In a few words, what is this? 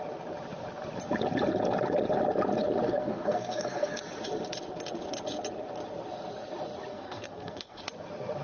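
underwater ambience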